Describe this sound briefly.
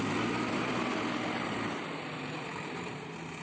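Diesel engine of a JCB backhoe loader working, its revs rising and falling as the loader lifts logs with its front bucket, with a few sharp knocks along the way.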